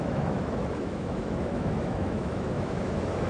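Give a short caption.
Longboard wheels rolling over asphalt at high downhill speed.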